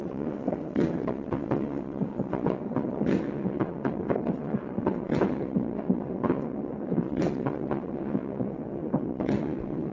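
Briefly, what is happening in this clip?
Distant fireworks going off across a city: irregular bangs and crackles.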